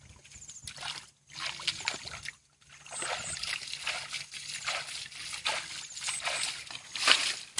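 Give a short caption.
Shallow muddy water splashing and sloshing, with repeated splashes as water is scooped and poured out with a plastic bucket and feet move through the water.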